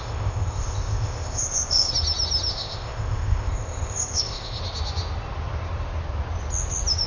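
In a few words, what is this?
bird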